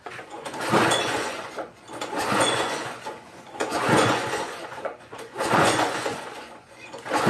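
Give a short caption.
Small push-mower engine, converted to run on fuel vapor, being pull-started again and again.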